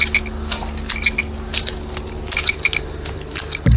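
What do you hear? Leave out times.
Small neck knife carving a piece of fresh wood: a run of short scraping cuts and clicks.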